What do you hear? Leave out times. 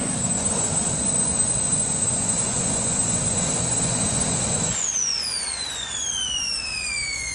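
Three small turbojet engines on a go-kart running with a roar and a high whine that wavers in pitch.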